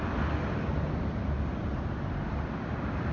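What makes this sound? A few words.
traffic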